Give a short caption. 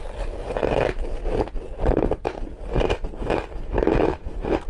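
Close-miked crunching of hard frozen ice chunks being bitten and chewed: crisp cracks and crunches, a few separate bites early on.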